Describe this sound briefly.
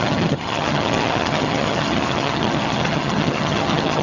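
Steady rush of a fast-flowing river tumbling over rocks, an even hiss of white water.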